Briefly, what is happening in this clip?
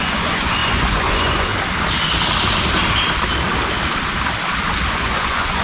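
Steady forest ambience: an even hiss with a few faint, short high-pitched chirps scattered through it.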